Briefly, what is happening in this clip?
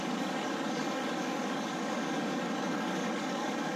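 Fast-flowing river current rushing over shallow riffles: a steady, even rush of water.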